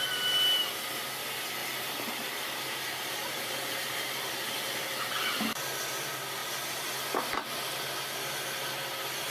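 Steady rushing noise of a workshop machine running. A short high whine sounds near the start, and there is one sharp tap about seven seconds in.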